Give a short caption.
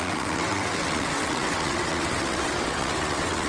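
Concrete mixer truck's diesel engine running steadily, turning the drum while concrete is poured down the chute; its pitch shifts a little now and then.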